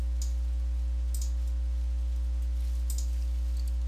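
Steady low electrical hum with faint computer mouse clicks, a few ticks spread irregularly through it.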